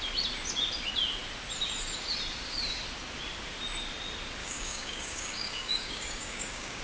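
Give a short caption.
Small birds chirping and singing in quick, overlapping high-pitched phrases over a steady outdoor hiss, with a couple of quieter stretches.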